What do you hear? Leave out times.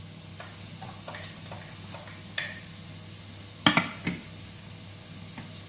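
Onion, ginger and garlic frying in oil in an aluminium pot, with a soft, steady sizzle.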